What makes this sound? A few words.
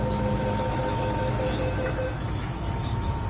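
train door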